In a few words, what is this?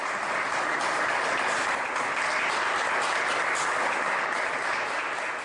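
applause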